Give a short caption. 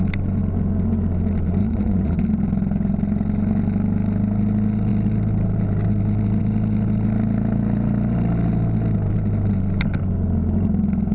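Yamaha XT 600's single-cylinder four-stroke engine running under way, close to the camera on the bike, rising and falling in pitch as the speed changes.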